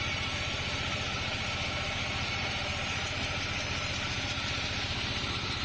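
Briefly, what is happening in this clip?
Sawmill log band saw running steadily, a continuous machine hum with no cutting strokes.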